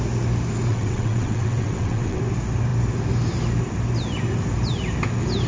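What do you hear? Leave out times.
Outdoor ambience: a steady low hum with a bird calling a quick run of about six descending whistled notes mid-way.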